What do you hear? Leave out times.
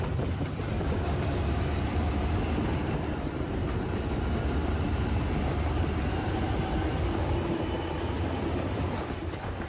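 Side-by-side off-road vehicle's engine running under load, heard from inside its open roll-cage cab with rumble and rush from the dirt trail.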